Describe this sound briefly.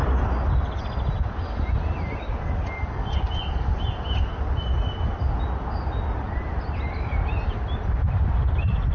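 Small birds chirping and singing with many short, high calls, over a low, uneven rumble.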